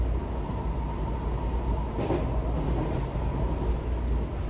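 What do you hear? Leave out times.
Washington Metro railcar running between stations, heard from inside the car: a steady low rumble of wheels on rail, with faint whining tones that slowly shift in pitch.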